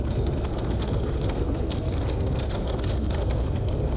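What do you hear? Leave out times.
Dryland racing rig rolling fast over a dirt trail behind a four-dog team: a loud, steady rumble and rattle of the wheels and frame on the ground.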